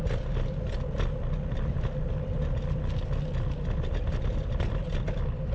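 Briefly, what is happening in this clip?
Wind rumbling on the microphone of a moving bicycle.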